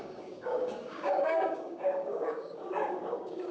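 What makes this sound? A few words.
dogs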